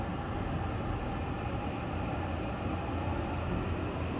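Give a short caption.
Seoul subway Line 6 train heard from inside the car as it pulls out of the station: a steady running rumble.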